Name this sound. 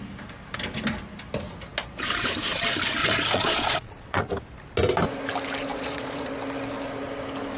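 water pouring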